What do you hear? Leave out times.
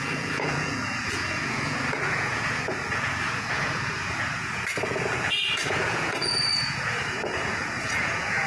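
Heavy cleaver chopping lamb heads on a wooden stump block.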